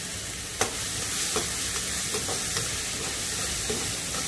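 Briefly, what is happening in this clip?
Chopped shallots sizzling in oil in a pan while being stirred and sautéed, with a steady sizzle.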